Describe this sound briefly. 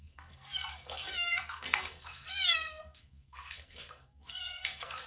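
A kitten meowing several times in quick succession while standing in a basin of water. Water sloshes and splashes around it as a hand moves through the water.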